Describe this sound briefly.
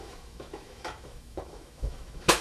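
A scattered series of sharp knocks and clicks, about a dozen at uneven intervals.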